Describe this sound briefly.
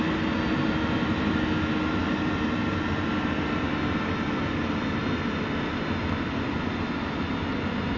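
Eberspacher Airtronic 3 diesel air heater in its shutdown run-on, its fans still spinning to cool the heat exchanger. It is a steady whir whose tones slowly fall in pitch as it gets gradually quieter.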